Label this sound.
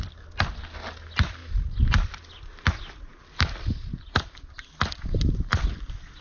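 impacts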